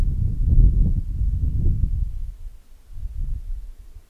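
Low rumbling and buffeting on the microphone, strongest in the first couple of seconds and fading after.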